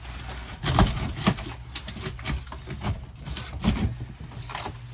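Wooden board knocking and scraping against the camper's wall framing as it is worked into place by hand, with a few sharp knocks about a second in, at a second and a half, and near the four-second mark.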